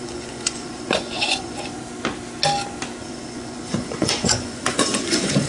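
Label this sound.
antenna hardware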